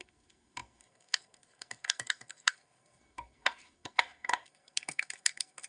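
A clear food-processor bowl tapping and knocking against a glass mixing bowl as shredded carrots are shaken out of it. The taps are irregular, a few at first and then many in quick succession.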